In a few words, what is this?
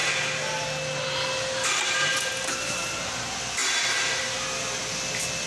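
hammer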